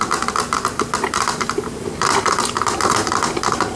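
Close-miked chewing of a mouthful of food: rapid, wet clicking mouth sounds. They come in two runs, with a short pause about halfway.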